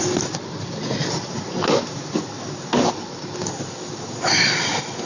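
Sharp plastic clicks and knocks, four in all, as a BMW 335i kidney grille is pushed and worked by hand into its bumper opening, with a brief scraping rush about four seconds in. The grille's clips are stiff and need force to seat.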